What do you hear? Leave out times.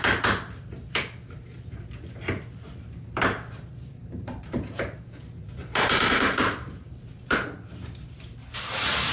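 Tile-setting hand work: several sharp clicks and short runs of rapid clicking.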